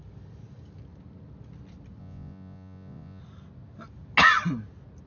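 A person gives one short, loud cough, clearing the throat, about four and a half seconds in, over the steady low rumble of a moving car's cabin.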